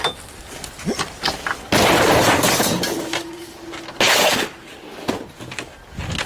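Scrap metal being thrown onto a pile: lighter knocks and clatters, then a loud metal crash that fades with a ringing tone, and a second, shorter crash about two seconds later.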